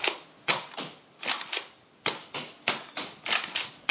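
Nerf Rough Cut 2x4 pump-action dart blaster being pumped and fired over and over, loaded with Whistler darts: a quick, uneven run of a dozen or so sharp plastic clacks and pops.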